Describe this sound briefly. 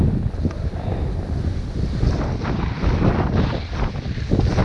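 Wind buffeting a body-worn camera's microphone as a skier descends, with the hiss and scrape of skis on packed snow through the turns.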